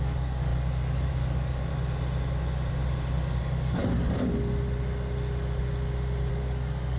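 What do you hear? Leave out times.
John Deere 314G skid steer's Yanmar 2.0 L four-cylinder turbo diesel running steadily, with an on-and-off whine as the loader arms are worked and a few sharp clunks.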